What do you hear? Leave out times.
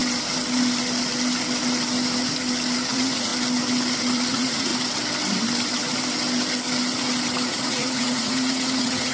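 Small stream pouring out of an opening in a stone wall and splashing down into a narrow channel: a steady rushing splash.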